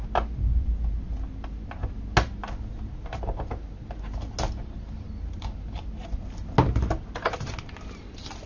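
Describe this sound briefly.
Irregular light plastic clicks and taps of a tool working the laptop keyboard's ribbon-cable connector latch and the hands handling the keyboard, its keys clicking.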